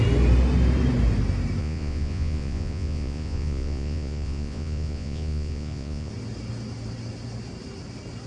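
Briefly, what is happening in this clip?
Street traffic with a motor vehicle passing close.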